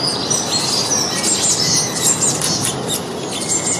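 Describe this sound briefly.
Small songbirds chirping and twittering continuously, many short high calls overlapping, over a steady background hiss.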